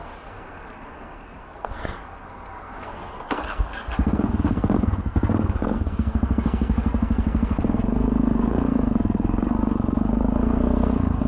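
Supermoto motorcycle engine ticking over quietly, with a few light clicks. About three and a half seconds in it pulls away sharply and the revs climb, then it settles into a steady run as the bike rides on.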